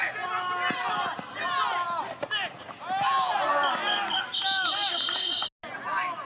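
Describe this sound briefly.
Players and onlookers at a flag football game shouting over one another during a play.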